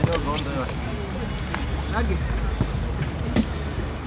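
Three sharp thumps of a football being kicked on a grass pitch: the loudest about a quarter second in, two weaker ones near the end. Distant voices call in the background.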